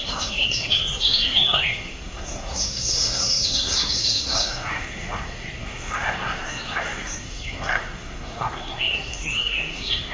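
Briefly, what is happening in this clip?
Several songbirds singing in a leafy forest: a steady chorus of short chirps, whistles and trills from different birds.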